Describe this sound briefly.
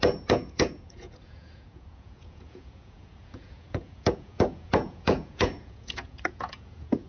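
Claw hammer driving a wood chisel into a softwood beam, knocking out the waste between saw kerfs to cut a notch.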